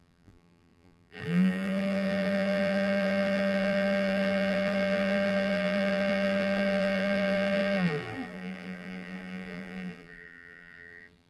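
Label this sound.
powder dispenser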